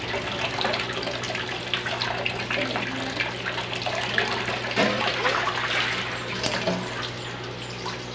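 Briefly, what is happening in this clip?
Squid and sliced eggplant sizzling and bubbling in an aluminium pan: a dense, steady crackle of small pops, with a steady low hum underneath.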